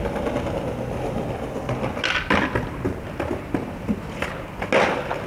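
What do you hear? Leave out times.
Skateboard wheels rolling on stone pavement, broken by several sharp clacks of the board hitting the ground and a granite ledge.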